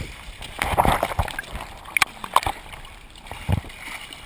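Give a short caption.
Scraping, knocking and muddy-water sloshing as a competitor crawls through a mud-and-log obstacle with a body-worn action camera.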